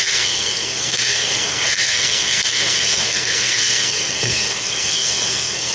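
Small electric K'nex motor running and driving the robot through its plastic gears: a steady hissy whirr with a few sharp clicks, cutting off near the end.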